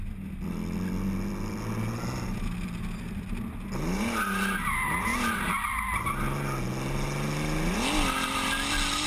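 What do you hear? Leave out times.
BMW E36 drift car's engine revving up and down over and over as it slides through the course.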